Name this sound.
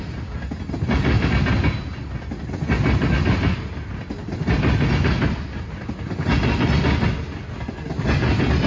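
freight train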